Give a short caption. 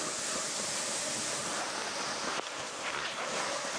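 Steady rushing hiss of a dog sled's runners sliding over snow while the team pulls, mixed with wind on the microphone; the dogs are silent as they run.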